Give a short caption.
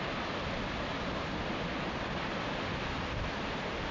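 Steady rushing noise of Carrington Falls, a 90-metre waterfall, heard from the lookout above the gorge.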